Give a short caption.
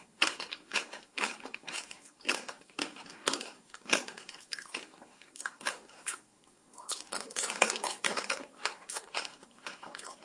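Close-up chewing of a shine muscat grape tanghulu: the hard candy-sugar shell crackles and crunches between the teeth in quick clicks.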